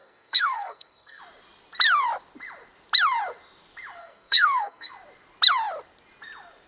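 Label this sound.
animal call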